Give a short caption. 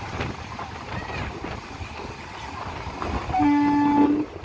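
Passenger train running along the track, with steady rolling and rattling noise.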